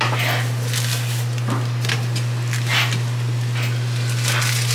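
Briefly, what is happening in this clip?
Plastic bag of dry seafood-boil seasoning crinkling and rustling in the hand.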